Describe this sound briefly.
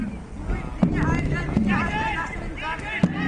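Several people shouting and calling across a playing field during a Jugger match, with a low wind rumble on the microphone. A few sharp knocks are scattered through it.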